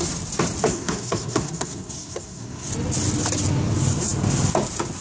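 Knife tapping and scraping on a wooden chopping block as chopped pork head meat is gathered up for tacos: a string of light, irregular knocks.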